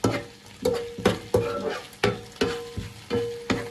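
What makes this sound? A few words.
tongs and pan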